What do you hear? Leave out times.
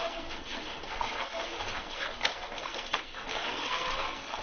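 Water splashing and sloshing as plastic basins are washed in a tank of water, with water spilling over a basin's rim and frequent light knocks of plastic.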